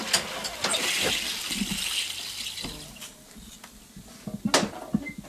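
Barquillo wafer batter hissing on a hot iron, loudest in the first couple of seconds and then dying down. Several sharp clicks and knocks from the tools, the loudest near the end.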